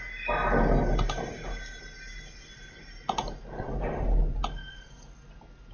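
A few sharp, scattered clicks of a computer mouse, with two short soft hushing noises between them, the louder one about four seconds in.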